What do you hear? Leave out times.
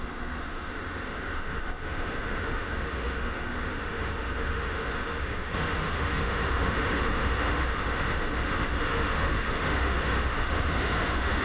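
Can-Am Renegade ATV running under way over a dirt forest track, its engine mixed with heavy wind rumble on the helmet camera's microphone.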